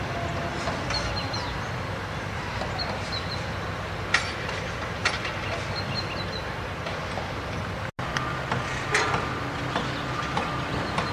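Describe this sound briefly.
Distant construction-site noise.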